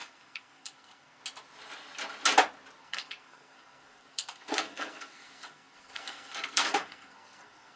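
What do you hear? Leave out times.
A cat swatting at a desktop PC's DVD drive tray.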